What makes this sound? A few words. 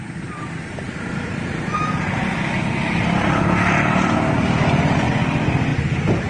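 traffic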